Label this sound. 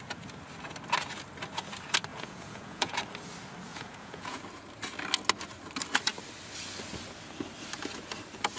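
trim handling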